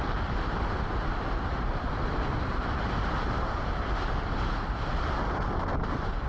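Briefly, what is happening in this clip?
Wind from paraglider flight buffeting the camera microphone: a loud, steady rush of noise with a strong low rumble.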